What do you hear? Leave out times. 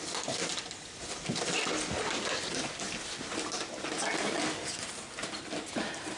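Wrapping paper rustling and crinkling in small bursts as a gift is unwrapped, with faint murmurs from children.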